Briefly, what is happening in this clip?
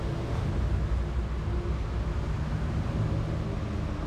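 Steady low rumble of a running vehicle, cutting in suddenly and holding at an even level.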